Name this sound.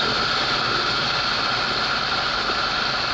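airplane engine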